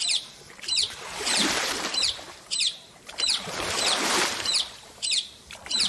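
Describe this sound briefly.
Paddle strokes from a stand-up paddle board.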